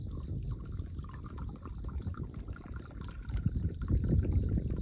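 Coffee poured from a steel vacuum bottle into a small stainless steel cup, the pitch of the stream rising slightly as the cup fills, over a low rumble.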